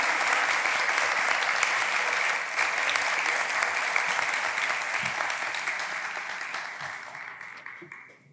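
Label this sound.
audience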